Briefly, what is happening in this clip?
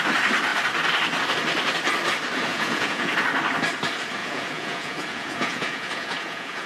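Train heard from a carriage window as Hunslet 0-6-0 saddle-tank steam locomotive "Jessie" works hard up a steep bank, its exhaust mixed with the carriages' wheels running over the rails.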